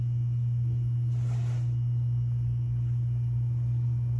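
A steady, low, even hum with no change in pitch, and a brief soft rustle about one and a half seconds in.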